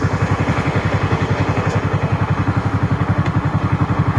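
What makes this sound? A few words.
motorcycle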